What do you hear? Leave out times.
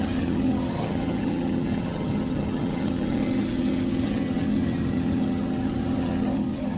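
Polaris Sportsman ATV's twin-cylinder engine running under way at a steady pace.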